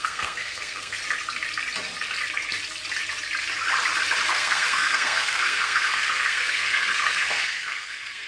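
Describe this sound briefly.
Whole flatfish frying in hot oil in a wok, making a loud, steady sizzle.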